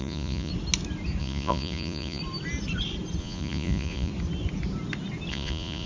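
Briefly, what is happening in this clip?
Outdoor ambience: a low, steady rumble of wind on the microphone with scattered faint bird chirps.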